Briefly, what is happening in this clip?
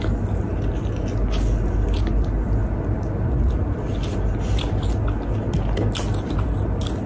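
Close-miked chewing of grilled chicken: soft wet mouth sounds with many short clicks as pieces of meat are bitten and chewed.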